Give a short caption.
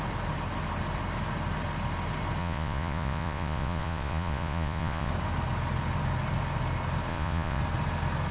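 Large farm tractor's diesel engine running steadily as it slowly tows a small wooden cabin on wheels.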